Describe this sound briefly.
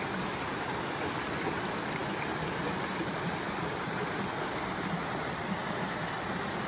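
Shallow rocky creek running over stones and small cascades: a steady rush of flowing water.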